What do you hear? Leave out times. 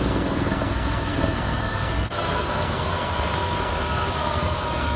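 Helicopter noise from inside the cabin in flight.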